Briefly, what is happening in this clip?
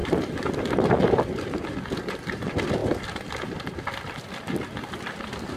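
A large building fire burning.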